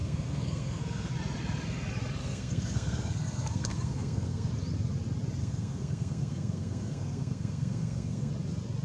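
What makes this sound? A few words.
vehicle engine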